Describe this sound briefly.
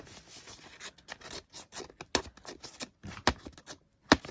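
Brown paper packaging being handled and pulled open by hand, giving irregular crackles and scratches.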